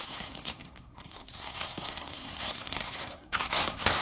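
Clear plastic bag crinkling and rustling as hands open it and slide a cross-stitch canvas out, in irregular bursts with a quieter lull about a second in.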